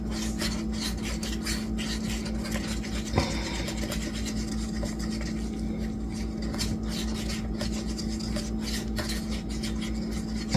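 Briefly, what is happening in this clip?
Wooden craft stick stirring tinted epoxy resin in a mixing cup: a continuous run of light scraping and rubbing against the cup.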